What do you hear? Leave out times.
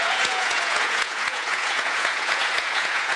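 Audience in a banquet hall applauding.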